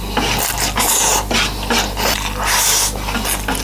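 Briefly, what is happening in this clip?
A person slurping spicy instant noodles off chopsticks, with about four long airy sucking slurps and some chewing between them.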